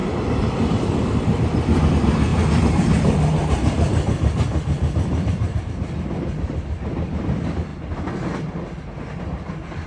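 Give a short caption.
Container wagons of a freight train running through a station, their wheels clattering over the rail joints.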